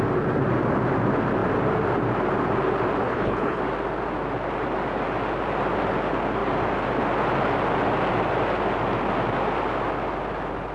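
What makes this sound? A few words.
wind and sea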